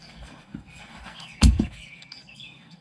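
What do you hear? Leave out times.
Birds chirping in the background, with scattered small clicks and knocks from handling a distributor cap and spark plug wires.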